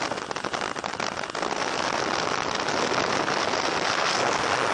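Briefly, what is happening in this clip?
Rushing wind blasting and crackling on a skydiver's camera microphone at the open door of a jump plane and on into freefall.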